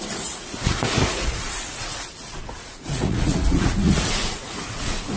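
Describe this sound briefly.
Cloth wiping and rubbing over a leather sofa.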